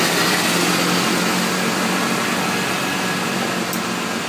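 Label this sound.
motor scooter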